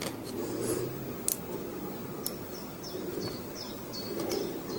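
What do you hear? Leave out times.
Small neodymium magnet balls clicking as clusters are snapped onto a magnet-ball solid: a few sharp single clicks early on.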